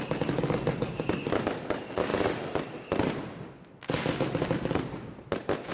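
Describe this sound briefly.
Aerial fireworks bursting into crackling stars.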